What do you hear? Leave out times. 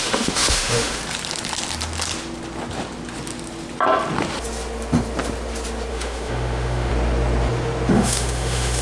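Food-prep handling noise in a burger kitchen: crinkling and rustling with scattered knocks and clicks, busiest in the first two-thirds.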